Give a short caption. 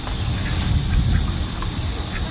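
Insects in the field, crickets or katydids.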